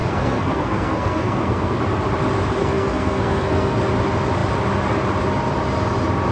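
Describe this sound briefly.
Tobu 9000 series electric train running, a steady rumble with a steady motor whine.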